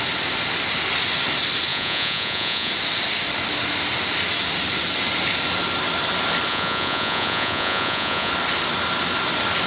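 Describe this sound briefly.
Toilet-paper and kitchen-towel converting line running: a loud, steady mechanical din of the machinery.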